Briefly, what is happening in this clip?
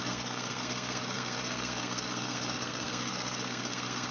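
Douglas DC-7B's Wright R-3350 radial engine being turned over on its starter for pre-oiling, with the spark plugs out of the bottom cylinders. It chugs steadily as air puffs out of those open cylinders.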